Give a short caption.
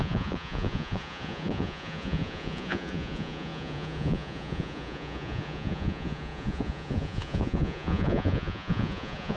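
Ford backhoe's diesel engine running steadily under gusty wind buffeting the microphone.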